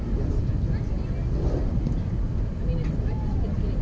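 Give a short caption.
Outdoor youth baseball game ambience: faint voices of players and spectators over a steady low rumble.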